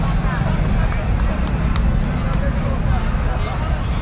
Zhongxiao E. Rd., Taipei City - Occupied Executive Yuan
Student activism, Walking through the site in protest, People and students occupied the Executive Yuan